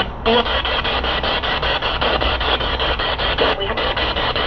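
Spirit box sweeping rapidly through radio stations: a steady hiss of radio static chopped into regular pulses about eight times a second.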